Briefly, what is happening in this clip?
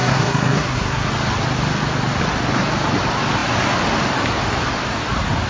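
Surf breaking and washing up a sandy beach: a steady rushing noise with a low, uneven rumble underneath.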